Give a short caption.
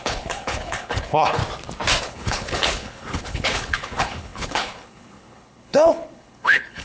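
Jump rope skipping on a rubber gym floor.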